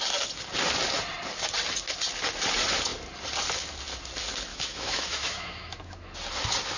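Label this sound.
bubble wrap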